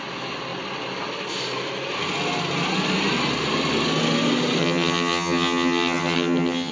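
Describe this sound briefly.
Automated side-loader garbage truck working.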